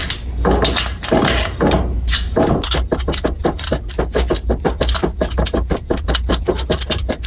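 Ratchet of a torque wrench clicking as it tightens the oil-pump centering tools on a Harley Twin Cam engine. A few single clicks come first, then a fast, even run of about seven or eight clicks a second from about two and a half seconds in.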